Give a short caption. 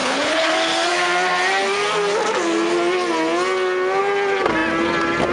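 High-revving sport-motorcycle engines, one a BMW S1000RR, as two bikes launch in a drag race and pull away down the strip.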